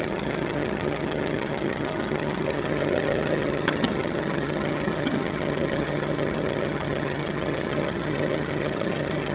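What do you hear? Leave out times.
Skoda Octavia 1.4-litre petrol engine idling just after start-up, with a light ticking from hydraulic tappets that have not yet filled with oil after the cylinder head rebuild. The tappet noise is expected to fade as the engine warms.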